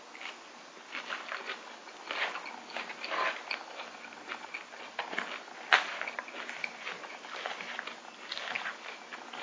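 Close-up chewing of a mouthful of leafy salad: soft, irregular crunches and mouth clicks. About five and a half seconds in there is one sharper click as a metal fork reaches into the takeout container.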